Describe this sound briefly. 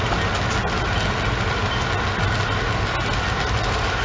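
HO scale model trains running on the layout track: a steady low running noise with a faint steady whine and a few light clicks.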